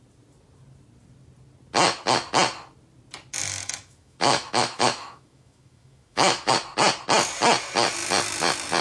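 Pink rubber pig squeaky toy squeezed by hand. It gives three squeaks, a short airy hiss, three more squeaks, and then a quick run of about a dozen squeaks, roughly three a second.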